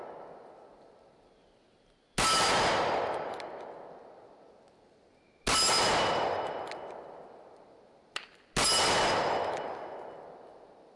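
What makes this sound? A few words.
revolver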